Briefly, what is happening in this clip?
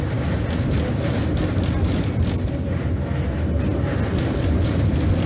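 Running noise of a moving tram: a steady rumble of steel wheels on the rails and the running gear.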